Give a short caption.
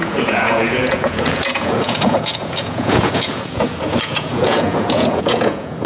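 Ratchet wrench clicking in rapid, irregular runs as bolts are driven in to mount a steel door-hinge step, with metal hardware clinking.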